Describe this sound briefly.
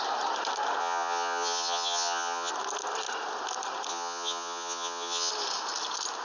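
Red squirrel eating sunflower seeds on a feeder tray: irregular sharp clicks and crunches as it nibbles and cracks the shells, coming in quick clusters.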